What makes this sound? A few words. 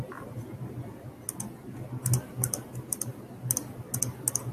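tapping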